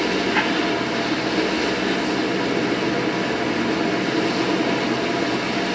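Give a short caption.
Truck-mounted Tarrant leaf vacuum unit running steadily, a continuous engine-and-fan drone as it sucks up and shreds leaves.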